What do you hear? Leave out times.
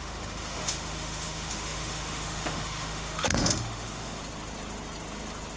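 Heavy diesel engine running steadily at low revs.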